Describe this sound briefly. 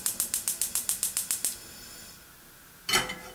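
Eggs beaten by hand in a glass bowl.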